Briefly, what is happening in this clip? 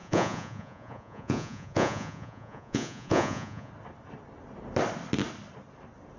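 Fireworks cake, a battery of nineteen 1.2-inch tubes, firing shot after shot.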